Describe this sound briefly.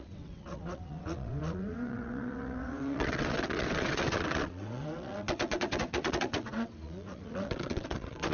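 Car engine revved hard several times, each climb in pitch giving way to a rapid, machine-gun-like crackle from the exhaust, amid crowd voices.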